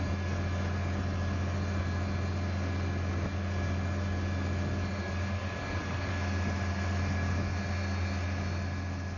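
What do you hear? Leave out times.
Farmall 656 tractor engine running steadily at a constant speed, a loud, even drone with no change in pitch.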